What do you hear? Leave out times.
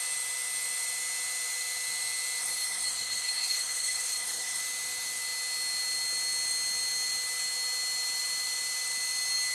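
Sped-up time-lapse sound of a CNC router spindle milling a board while a shop vacuum runs, turned into a steady high-pitched whistle of several held tones over a hiss.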